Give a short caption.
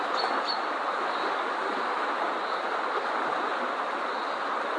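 River water rushing steadily over a shallow, rippling stretch, with short high bird chirps scattered through it.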